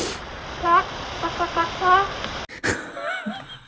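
A woman laughing in short, breathy bursts. The sound cuts off abruptly just before the end.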